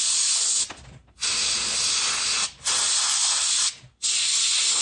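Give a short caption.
Airbrush spraying white paint in repeated bursts.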